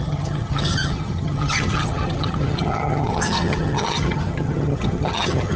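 Granular bonsai substrate (akadama, volcanic grit and charcoal) crunching and clicking as it is pressed and settled by hand around the roots in a ceramic pot. There are scattered soft gritty rustles and a few sharper clicks in the second half.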